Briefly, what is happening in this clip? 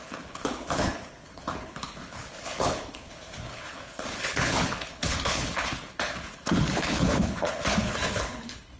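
Dog tearing and chewing at a cardboard box: irregular rips, crunches and scuffs of cardboard, in uneven bursts with short pauses.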